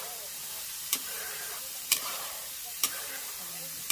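Coconut milk reducing in a pan for latik, sizzling and bubbling steadily as it nears the point where the oil separates. A spatula strikes the pan about once a second as it is stirred.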